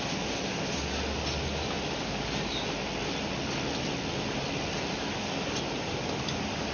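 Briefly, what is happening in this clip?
Steady rushing hiss of a cheung fun (rice noodle roll) steamer running, with a few faint clinks of a metal ladle on the steel steaming tray.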